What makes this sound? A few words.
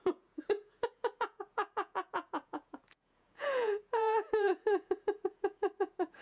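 laughter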